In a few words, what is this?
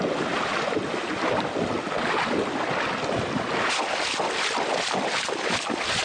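wading footsteps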